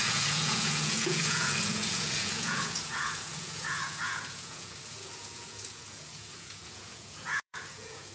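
Beaten egg with chopped onion poured into hot oil in a non-stick frying pan, sizzling loudly at first and then dying down to a gentle fry.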